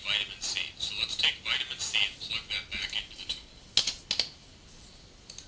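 Thin, tinny speech with almost no low end, a tutorial video's narration playing back through computer speakers. Two sharp clicks come about four seconds in.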